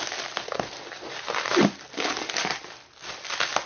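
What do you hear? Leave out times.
Packing wrap crinkling and rustling as hands unwrap a packed item, with sharper crackles now and then.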